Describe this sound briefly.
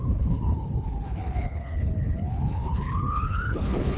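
An escort vehicle's siren wailing, sweeping slowly up, down and up again, over the low rumble of heavy vehicles.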